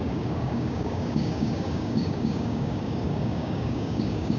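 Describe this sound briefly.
Tokaido Shinkansen train rolling slowly in along the platform: a steady rumble of the cars with regular clacks from the wheels.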